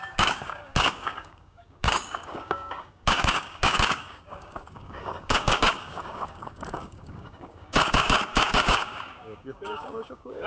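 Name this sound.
carbine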